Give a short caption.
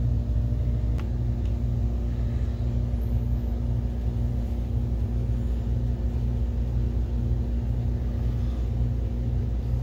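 BenQ MH741 DLP projector starting up on a test lamp, its cooling fans running with a steady hum and a few steady tones.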